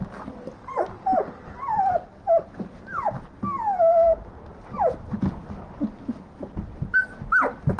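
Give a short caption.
A litter of two-week-old puppies whimpering and squealing, many short, high, wavering calls overlapping one another.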